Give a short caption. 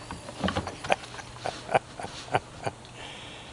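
A Rottweiler puppy nosing and biting at plastic-wrapped bags: irregular crinkling and rustling of the plastic, broken by scattered sharp clicks and taps.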